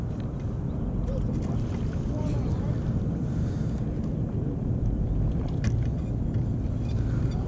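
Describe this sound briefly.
Steady low rumble of wind on the microphone, with a few faint clicks.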